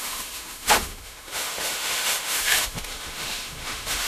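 Paper towels rustling and being handled as a spill is wiped up, with a knock about a second in.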